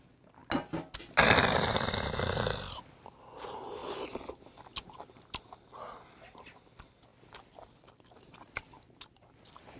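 A loud, breathy exhale after a swig of soju straight from the bottle, then chewing on grilled oysters with many small sharp clicks.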